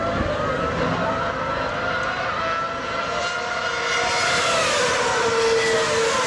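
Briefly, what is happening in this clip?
Formula 1 cars' V8 engines running at high revs.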